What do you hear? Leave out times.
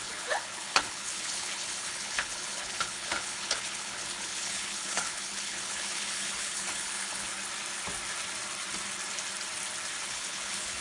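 Shrimp in coconut sauce sizzling steadily in a frying pan.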